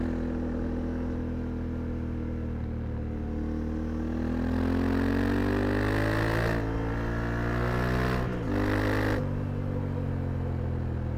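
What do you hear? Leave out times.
Yamaha Ténéré 700's 689 cc parallel-twin engine through an HP Corse SP-1 titanium slip-on exhaust, heard onboard while riding, with wind noise on the microphone. The engine note climbs under throttle, drops sharply at upshifts and falls away as the rider rolls off for bends, over and over.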